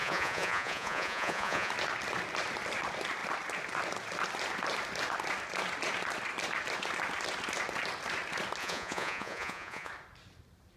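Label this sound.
audience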